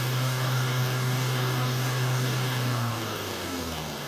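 Audi A3's 1.6-litre BSE 8-valve four-cylinder petrol engine held at high revs with a steady pitch, then the revs drop back toward idle about three seconds in.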